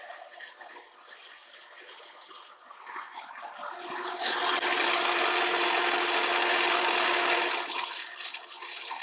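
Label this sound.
boring mill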